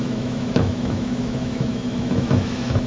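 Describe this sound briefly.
Small metal nuts being fitted by hand onto screws through a carbon-fibre drone frame: irregular light clicks and taps of metal against carbon fibre and the screw ends. A faint steady hum runs underneath.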